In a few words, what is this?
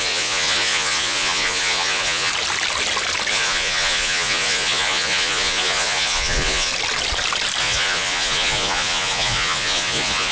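stream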